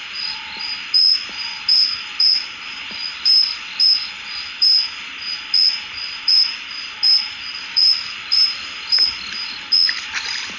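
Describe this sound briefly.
Night insect chorus of crickets: a steady high, shrill hiss.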